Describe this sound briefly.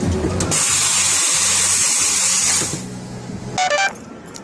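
Liquid running into a stainless steel pitcher over a machine's steady hum.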